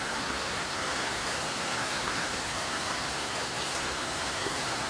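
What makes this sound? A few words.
ambient noise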